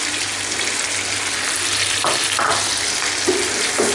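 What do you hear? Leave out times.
Chicken pieces sizzling in hot oil in a nonstick wok as yogurt is poured over them: a steady frying hiss.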